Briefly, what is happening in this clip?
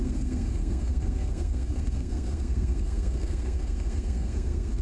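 Car driving at road speed, heard from a camera mounted outside the car: a steady heavy low rumble of wind on the microphone over engine and tyre noise.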